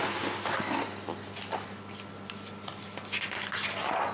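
A few soft rustles and light taps of paper being handled, with a steady faint hum underneath: a model kit's instruction manual being lifted out and opened, the loudest rustle just after four seconds in.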